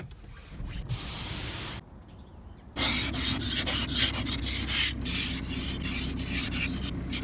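Ice scraper scraping frost off a car windscreen in quick repeated strokes, starting about two and a half seconds in. Before it, a few sharp clicks and a short hiss.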